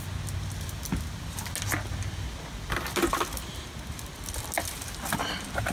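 A string of lights and its cord being handled, giving scattered light clicks and rattles, over a low steady rumble.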